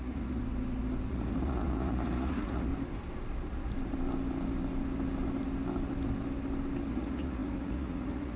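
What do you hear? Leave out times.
1962 Morris Minor 1000's A-series four-cylinder engine running under way, with road noise, heard from inside the cabin.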